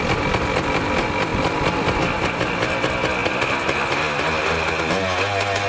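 KTM enduro motorcycle engine idling, settling into a steadier beat about five seconds in.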